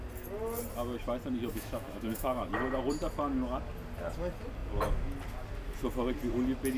neighbourhood café, south cologne, may 30, 2008. - project: "hasenbrot - a private sound diary"